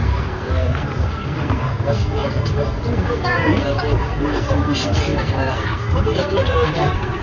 Kibera, Nairobi, Kenya - Friday morning in Kibera...
We had been visiting “Jah Army”, a local youths group in Kibera with Ras Jahil from Pamoja FM, and Gas Fyatu from Rhyme FM; walking back now through narrow alley-ways and along market stalls towards Pamaja studio….
15 June 2010, ~11:00